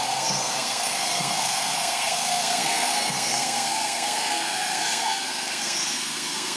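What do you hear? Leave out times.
Outdoor background noise.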